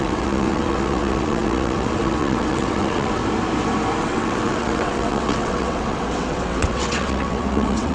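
Window air conditioner running: a steady hum with a faint low tone underneath.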